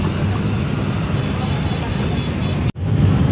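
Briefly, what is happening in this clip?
Steady low rumble of idling vehicles in a stopped traffic jam.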